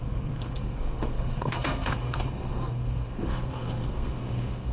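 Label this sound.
computer mouse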